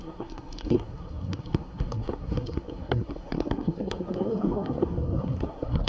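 Underwater sound on a shallow coral reef: a low, muffled rumble of moving water with many scattered sharp clicks and crackles.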